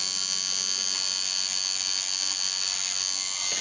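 Electric tattoo machine buzzing steadily as its needle works on the skin of a man's scalp.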